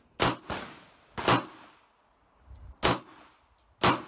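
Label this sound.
pistol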